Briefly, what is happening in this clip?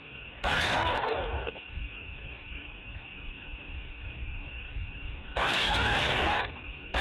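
Toy-grade JLX Overdrive RC car's electric drive motor and gears whining in loud bursts as it drives over grass and leaves, heard close up from a camera on the car. There are four runs.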